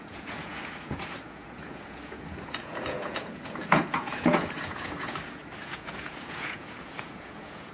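Sewing machine stitching through layered fabric, running steadily, with a couple of sharper knocks about halfway through.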